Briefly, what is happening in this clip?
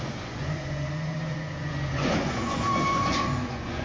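Natural-gas Mack MRU recycling truck with an Amrep automated side-loader arm at work: the engine revs up and down repeatedly to drive the arm's hydraulics. Several loud clanks sound as carts are handled.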